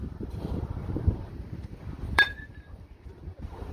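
Louisville Slugger Select PWR baseball bat striking a pitched ball once, about two and a half seconds in: a sharp metallic ping with a short ringing tone. A low rumble of wind on the microphone runs under the first second or so.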